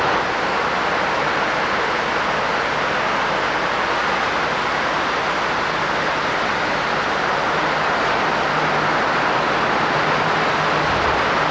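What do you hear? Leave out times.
Southern Pacific diesel-electric locomotive running close by.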